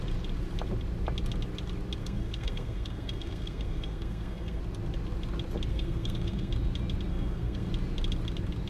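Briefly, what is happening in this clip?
Steady low drone of a car's engine and tyres on a wet road, heard from inside the cabin, with scattered bursts of light ticking.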